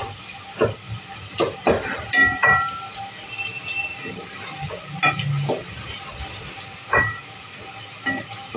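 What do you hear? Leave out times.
Wooden spoon stirring masala as it fries in an aluminium pot, scraping and knocking irregularly against the pot's sides and rim so the pot rings briefly after each knock.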